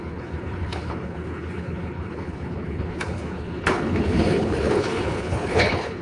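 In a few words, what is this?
room hum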